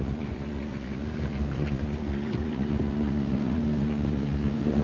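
A small boat's outboard motor running at a steady, even pitch while the boat travels, with wind noise on the microphone.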